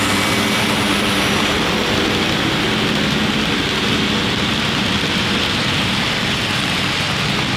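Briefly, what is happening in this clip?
Steady rumbling engine-like noise with a hiss, like a running train.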